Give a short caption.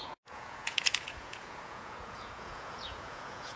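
Posca paint marker tip rubbing and dabbing on sketchbook paper: a steady scratchy rubbing.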